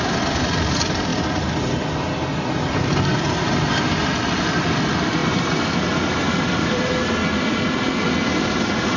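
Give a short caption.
Takeuchi TL12V2 compact track loader's diesel engine running steadily as the machine travels across the dirt pad on its rubber tracks.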